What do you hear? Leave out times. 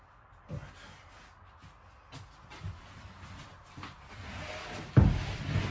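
A wooden desk being dismantled: scattered bangs and knocks of boards being forced apart.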